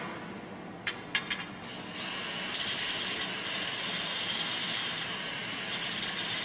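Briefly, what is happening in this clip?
Hand-held power drill running in long stretches, drilling into a long tube clamped in a vise.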